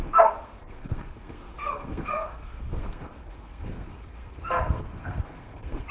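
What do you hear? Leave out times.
Hunting beagle baying on a hare hunt, about seven short bays in groups of two or three: a scent hound giving tongue on the hare's track.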